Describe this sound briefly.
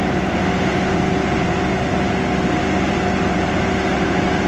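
A wheeled feller buncher's diesel engine running steadily, with a constant hum and whine.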